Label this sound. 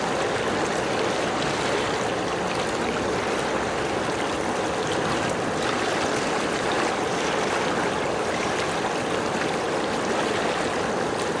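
water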